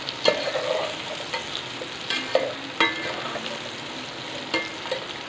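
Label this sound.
frying onions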